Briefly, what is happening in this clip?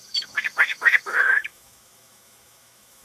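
Cockatoo squawking.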